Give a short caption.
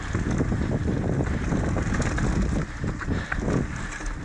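Wind buffeting the mic on a mountain bike riding fast down dirt singletrack, with tyres rolling over dirt and the bike rattling and knocking irregularly over bumps.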